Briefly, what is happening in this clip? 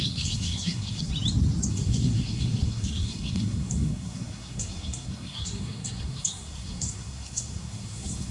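Small birds chirping and calling now and then.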